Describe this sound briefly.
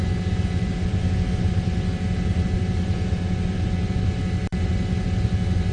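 Helicopter engine and rotor running steadily.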